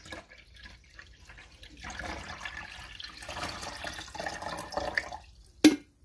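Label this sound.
coffee maker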